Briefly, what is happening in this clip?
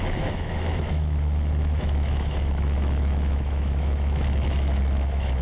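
John Deere 6920 tractor's six-cylinder diesel engine running loud and steady while the tractor drives, its note shifting a few times as the engine speed changes.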